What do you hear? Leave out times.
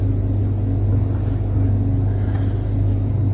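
A steady low hum with a couple of faint light clicks.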